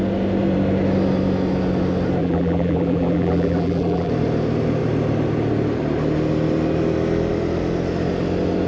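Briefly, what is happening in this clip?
Motorcycle engine heard from the rider's seat while riding.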